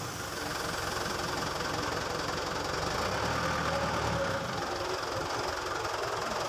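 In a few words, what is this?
diesel engine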